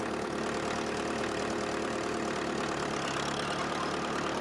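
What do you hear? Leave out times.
1955 International TD6 diesel crawler's engine running steadily as the crawler drives along, its steel tracks rolling.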